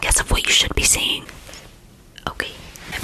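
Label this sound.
whispering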